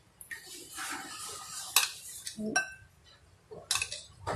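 Metal spoon clinking and scraping against a ceramic bowl while scooping out liquid agar jelly, several sharp clinks with one ringing briefly about halfway through.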